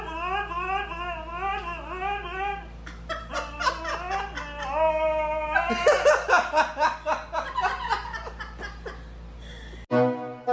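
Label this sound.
dog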